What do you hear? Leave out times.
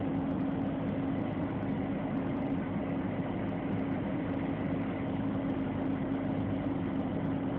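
Fendt 714 tractor's diesel engine running close up at a steady speed, with an even hum that neither revs up nor drops.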